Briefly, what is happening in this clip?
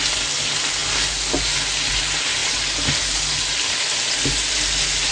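Sliced onions and bell peppers sizzling in oil in a non-stick frying pan, a steady hiss as a silicone spatula stirs them. A few light knocks of the spatula against the pan come through.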